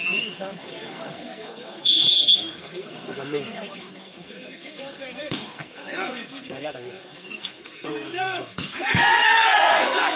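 A referee's whistle blows once, short and high-pitched, about two seconds in. A few seconds later a sharp slap of a hand striking a volleyball, and near the end spectators shout and cheer over steady crowd chatter.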